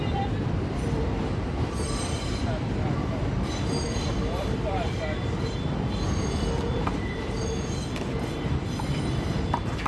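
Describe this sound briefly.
Elevated subway train passing: a steady rumble with wheels squealing on the rails, the squeals coming and going.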